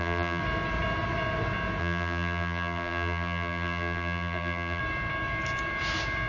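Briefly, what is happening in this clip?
BNSF diesel locomotives rolling past and fading away, with a droning, slightly wavering engine tone.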